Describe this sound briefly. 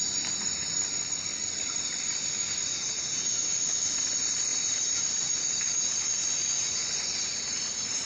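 Forest insect chorus: several steady, high-pitched trilling tones held without a break, over a low, uneven rustle.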